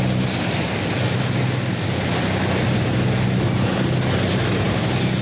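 Wind and rough sea crashing and spraying against a fishing boat, over the steady low hum of its engine.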